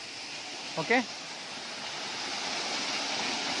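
Small forest waterfall pouring into a shallow pool: a steady rush of falling water that grows slightly louder over the last couple of seconds.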